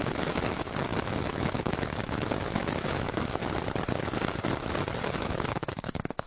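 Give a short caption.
Small youth-category silver-blossom fountain firework burning.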